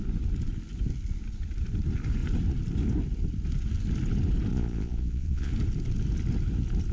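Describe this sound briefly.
Mountain bike riding over a gravel forest trail: a continuous rumble of tyres and wind on the microphone, with scattered clicks and rattles from the bike over stones.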